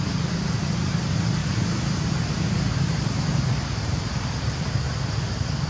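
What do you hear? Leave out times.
Steady outdoor background noise.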